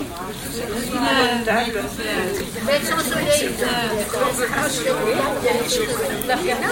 Volastra - resting in front of a church
a large group of French tourists resting and having their lunch in front of a church in Volastra village.